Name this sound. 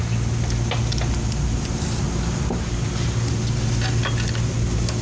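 socket wrench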